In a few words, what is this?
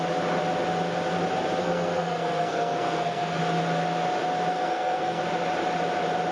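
boat engine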